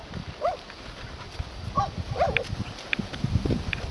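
Dog giving a few short, high yelps, about three in all, spaced out over the few seconds.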